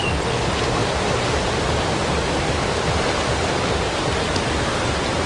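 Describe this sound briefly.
Rushing water of a swollen, muddy river running fast over rapids: a steady, loud, even rush.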